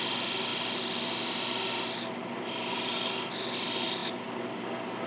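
Parting tool cutting a groove into a spinning mahogany bowl blank on a wood lathe: a steady hissing scrape over the lathe's hum. The tool is lifted off the wood briefly near the middle and for about a second near the end, leaving only the lathe running.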